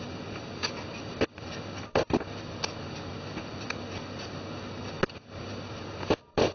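Hammer tapping steel press nuts into the holes of a carbon-fibre drone frame plate laid on a wooden block: a series of sharp, irregular knocks, with lighter clicks of the small metal nuts being handled between them.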